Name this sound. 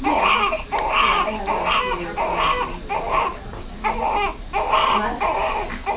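baby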